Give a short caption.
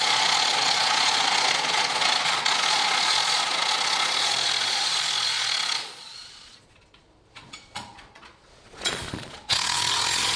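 A power tool runs in three bursts.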